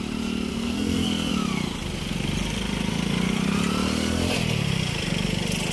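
Motorcycle engine running as it rides past close by on a dirt road, its pitch rising and falling twice with the throttle and loudest about four seconds in.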